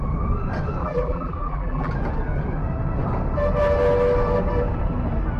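Street traffic heard from a moving vehicle: a steady engine rumble, with vehicle horns sounding. The loudest horn comes about three and a half seconds in and holds several tones at once for about a second.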